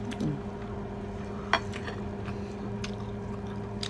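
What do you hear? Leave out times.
Mealtime eating sounds: chewing, and scattered clicks of forks and spoons on plates and of dishes being handled, over a steady low hum.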